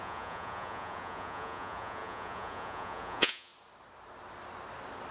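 A single shot from a Gamo pellet air rifle about three and a half seconds in, one sharp crack. It is the shot that finally hits the match.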